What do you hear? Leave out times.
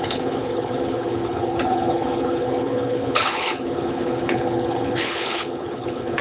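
WEN 3939 9-inch bandsaw with a 1/4-inch blade running steadily and cutting through wood.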